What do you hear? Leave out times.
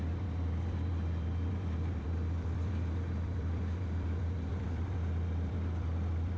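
Tractor engine running steadily under load as it pulls an International small square baler picking up hay, heard from the driver's seat; a constant low drone with the baler's working noise mixed in.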